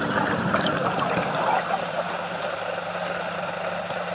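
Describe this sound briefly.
Underwater sound: a steady engine hum carried through the water, tagged as a boat.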